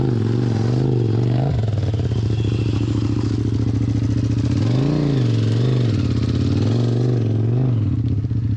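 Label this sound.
engine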